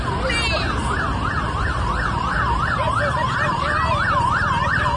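Emergency vehicle siren in a fast yelp, its pitch sweeping up and down about two and a half times a second, over the low rumble of stopped traffic.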